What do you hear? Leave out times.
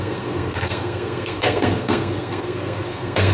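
Mustard seeds in hot oil starting to pop: a handful of sharp, irregular crackles and pops.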